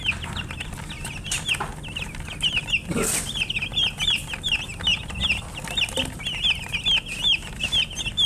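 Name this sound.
chick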